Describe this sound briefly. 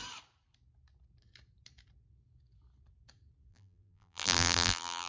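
Cordless screw gun running in short bursts, backing the terminal screws out of a new electrical outlet.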